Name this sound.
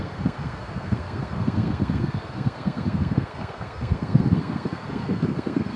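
bird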